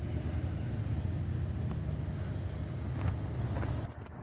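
Steady low rumble of downtown street traffic, with a couple of faint ticks a little past three seconds; it eases off about four seconds in.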